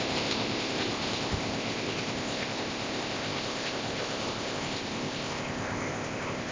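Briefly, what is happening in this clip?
Heavy tropical rain pouring down in a steady, dense hiss, splashing on leaves, roofs and a puddled concrete yard.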